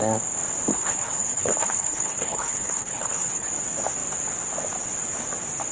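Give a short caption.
Insects droning steadily at a high pitch in summer woodland.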